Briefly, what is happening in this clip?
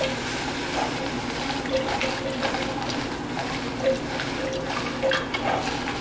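A whisk stirring broth into a hot flour-and-onion mixture in a stainless steel saucepan, with a steady sizzling hiss of liquid on the heat. Scattered light clicks come from the whisk striking the pan.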